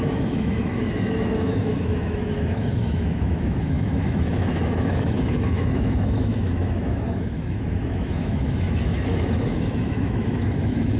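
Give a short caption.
Double-stack intermodal container cars of a freight train rolling past close by: a steady, loud rumble of steel wheels on the rails.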